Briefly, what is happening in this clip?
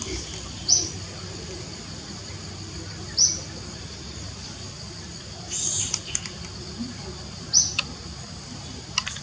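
Forest ambience.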